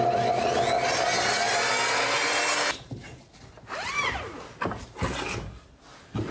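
Evolution sliding compound miter saw running and cutting through a 2x4. It stops about three seconds in, leaving a few seconds of quieter knocks and handling, then starts again and cuts a second time about a second before the end.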